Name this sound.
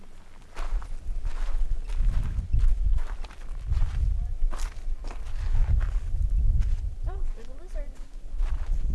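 footsteps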